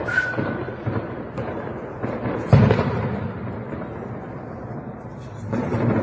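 Gunfire in a city: scattered sharp shots echoing between buildings over a constant rumble. The loudest and heaviest shot, with a low boom and a long echo, comes about two and a half seconds in.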